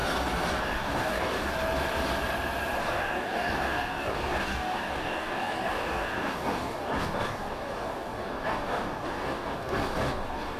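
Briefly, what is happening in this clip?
Yamanote Line electric train running, heard inside the passenger car: steady running noise with a motor whine that slowly rises in pitch as the train gathers speed.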